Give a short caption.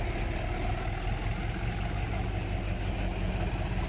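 GBRf Class 50 diesel locomotive's English Electric 16-cylinder engine working hard as it hauls a train away.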